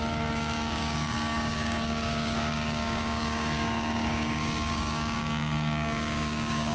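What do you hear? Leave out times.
Jointer (surface planer) running with a steady electric hum, its cutterhead planing a length of 4x2 pine fed across the tables.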